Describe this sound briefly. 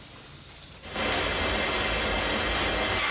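Large multi-jet gas cooking burner burning at full flame.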